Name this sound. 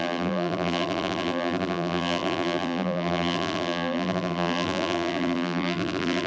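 motorcycle exhaust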